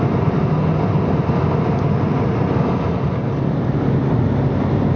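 Steady road and engine noise of a car at highway speed, heard from inside the cabin.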